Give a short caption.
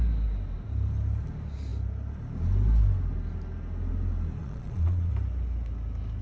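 Volkswagen Golf Mk4 GTI 337 Edition's 1.8-litre turbocharged four-cylinder engine running at low revs while the car is moved slowly, with a low rumble that swells briefly a few times under light throttle.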